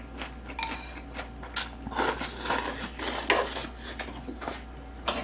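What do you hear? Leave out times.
Spoon and chopsticks clinking and scraping against a shallow cooking pan and bowls, in irregular clicks and knocks with a few louder single knocks.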